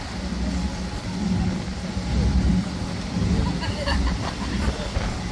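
Sightseeing boat's engine running with a steady low drone, heard from the open deck, with faint voices of passengers about two thirds of the way in.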